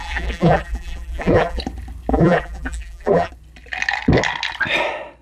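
Close-miked gulping of an iced drink from a jar: about five loud swallows roughly a second apart, with a noisier stretch near the end before the sound cuts off.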